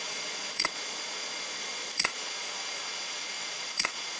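Three sharp computer mouse clicks, a second or two apart, as layers are picked from a dropdown list, over a faint steady hum.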